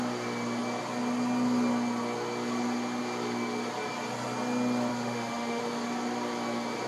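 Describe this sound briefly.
Upright vacuum cleaner running while pushed back and forth over carpet.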